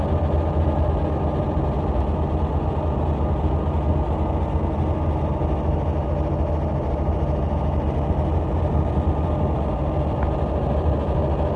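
50W fiber laser marking machine running during a deep engrave on aluminum: a steady low hum with a constant mid-pitched tone over it.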